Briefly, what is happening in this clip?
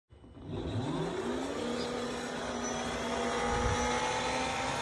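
Kaly XLR electric skateboard's motor and helical gear drive spinning a wheel off the ground, a motor-and-gear whine.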